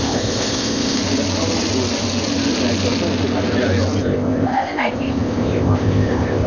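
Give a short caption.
Background chatter of a crowd in a kitchen over a steady low hum, with a few clinks.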